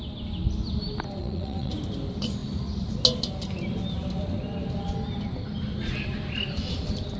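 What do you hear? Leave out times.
Live fish fry flicking and splashing in shallow water in a steel bowl: light patter and clicks over a steady low rumble.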